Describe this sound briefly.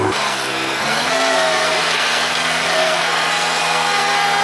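Three short high-pitched beeps.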